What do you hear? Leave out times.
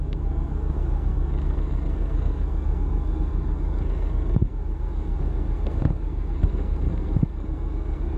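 International DT466 six-cylinder diesel engine idling steadily, with short sharp clicks now and then over it.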